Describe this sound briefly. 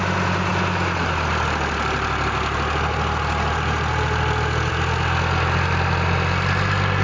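New Holland Ghazi 65 hp tractor's diesel engine running steadily as it pulls an 11-tine cultivator through mud.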